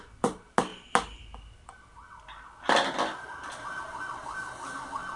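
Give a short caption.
A screwdriver knocking the press-fit plastic cell caps down into a 12 V lead-acid motorcycle battery.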